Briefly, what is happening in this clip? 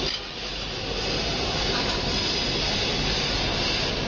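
Loud, steady machinery noise.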